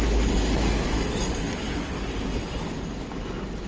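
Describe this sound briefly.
A large vehicle passing close by.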